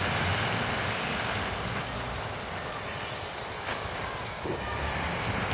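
Heavy fire trucks' diesel engines running as they drive past, with road noise; a deep low rumble builds near the end as a truck comes closer.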